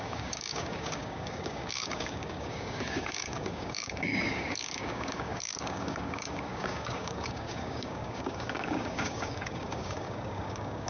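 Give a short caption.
Socket ratchet clicking in short, irregular runs as it is swung back and forth on a long extension, working loose a tight, rust-threaded old spark plug.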